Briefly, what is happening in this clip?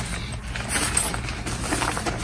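Nylon Babolat Pure Drive backpack being handled and turned over: fabric rustling and zipper scraping as the open bag is moved.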